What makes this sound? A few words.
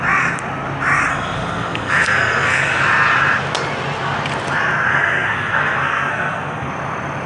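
crow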